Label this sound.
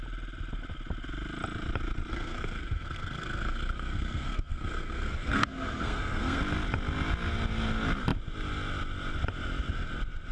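motorcycle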